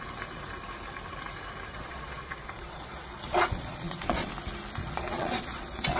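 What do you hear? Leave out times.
Spaghetti sauce with prawns and cherry tomatoes sizzling gently in a frying pan.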